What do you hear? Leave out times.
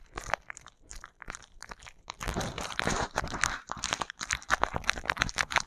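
Close-miked crunching and crackling from a thin stick pressing and scraping on small round props on a bubble-wrap sheet: a dense run of rapid crackles, heavier in a few stretches.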